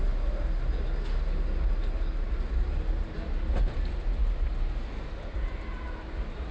Keupstr., Köln Mülheim - street ambience, walk
short walk in Keupstr, i used to live here years ago, still visiting the same restaurant for its chicken soup.
(Sony PCM D50, OKM2)
Nordrhein-Westfalen, Deutschland, European Union, 18 July